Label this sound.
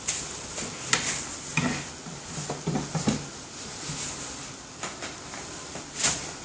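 kittens playing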